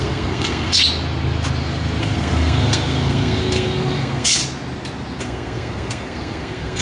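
Caged budgerigars chirping, with two short, sharp squawks about a half and four seconds in and a brief warble between them, over a steady low rumble.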